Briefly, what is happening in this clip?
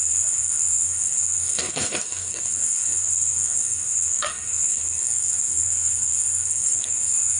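Steady high-pitched drone of insects, with about six brief sharp taps scattered through.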